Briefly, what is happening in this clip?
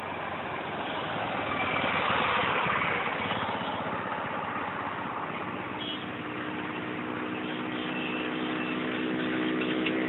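A motor vehicle's engine hum over a steady rushing traffic noise.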